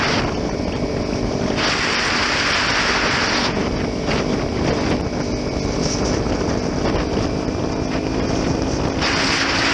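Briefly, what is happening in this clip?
Sport motorcycle engine running at a steady cruise with wind rushing over the microphone.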